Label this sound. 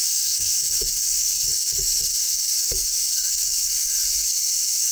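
cicada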